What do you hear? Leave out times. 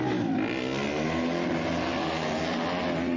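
Two KTM motorcycles revving, their engine pitch rising and falling over and over as the riders work the throttles.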